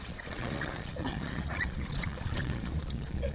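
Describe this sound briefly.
Lake water lapping and sloshing against a waterproof action camera at the waterline beside a floating foam mat, with a steady low wind rumble on the microphone and scattered small splashes and knocks.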